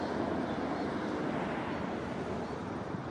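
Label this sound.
helicopter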